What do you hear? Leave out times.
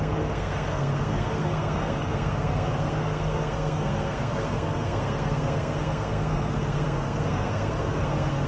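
Loud, unbroken harsh noise from contact microphones on a calculator being rubbed against sandpaper and on an angle grinder cutting through a car tire. It is a rough scraping texture over steady drones.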